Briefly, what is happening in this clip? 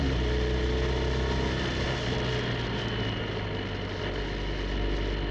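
BMW R1250 GSA's boxer-twin engine accelerating along a winding road, its note climbing in steps as it runs through the gears, in three spells.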